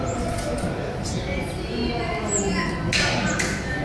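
Indistinct voices in the background over a low, steady rumble of outdoor ambience, with a short burst of hissing noise about three seconds in.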